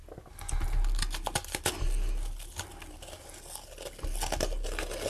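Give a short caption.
Close-up crunching and chewing of powdery frost ice, bitten off in chunks.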